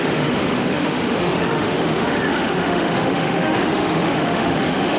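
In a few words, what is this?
race cars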